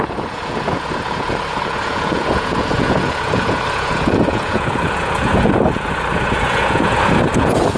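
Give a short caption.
Cummins LTA10 inline-six turbo diesel of a 1989 International F2674 silage truck running as the truck is driven slowly around.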